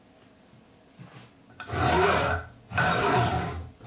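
Linear bearing blocks of a circular saw slide carriage sliding back and forth along stainless steel pipe shafts, with a rubbing rasp. The strokes start about two seconds in, each about a second long.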